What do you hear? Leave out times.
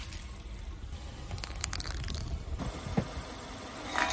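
A car's engine runs as the car rolls slowly over a series of small objects, with about seven sharp cracks and pops as they are crushed under a tyre. The sound cuts off abruptly several times.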